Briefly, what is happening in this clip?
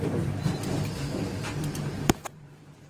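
Elevator doors sliding open over the steady hum of the cab's ventilation fan.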